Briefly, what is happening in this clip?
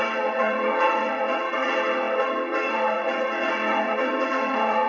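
Church bells of St. Johann Baptist ringing together in a full peal, many notes sounding at once, with strokes overlapping in a steady, unbroken stream.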